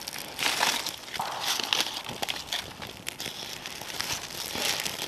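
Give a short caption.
Freshly lit birch bark and kindling burning in a small campfire, crackling and popping with many small sharp snaps.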